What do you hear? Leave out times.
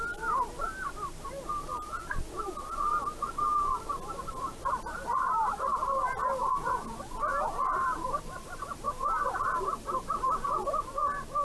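A flock of birds calling, many short calls overlapping continuously.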